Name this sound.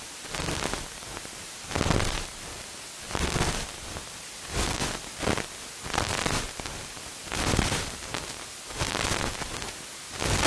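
film noise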